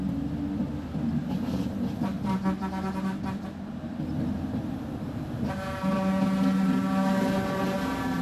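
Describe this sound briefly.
Truck engine running under way.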